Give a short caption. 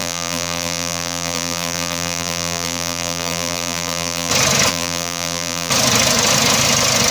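Renault Megane Mk1 16-valve four-cylinder petrol engine idling hot with a very rough idle, the engine shaking. There are no fault codes, and the short-term fuel trim sits far negative, around −50 to −80%.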